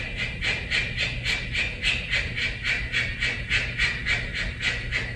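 Kapalbhati breathing: a woman's short, forceful exhales through the mouth in a steady rhythm of about three a second.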